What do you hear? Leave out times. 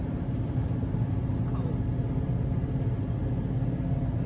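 Steady low rumble of road and engine noise inside a moving car's cabin.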